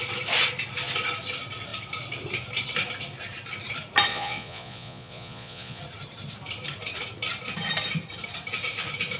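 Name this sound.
pot scrubbing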